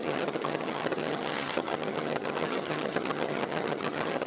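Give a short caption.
Daytime fireworks going off in an unbroken barrage: dense, continuous crackling of firecrackers and crackling stars, with a few louder bangs standing out.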